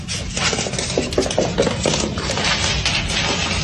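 Rapid, irregular clicks and taps, typical of a small pet's claws skittering on a hardwood floor as it scrambles with a sock.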